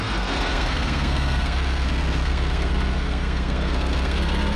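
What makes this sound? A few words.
car engine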